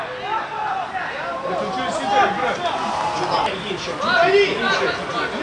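Players and coaches shouting and calling out during a football match, several voices overlapping.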